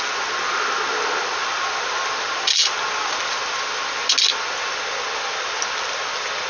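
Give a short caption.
Sewing clips snapping shut onto layers of knit fabric as a bodice is clipped to a skirt at the waist seam.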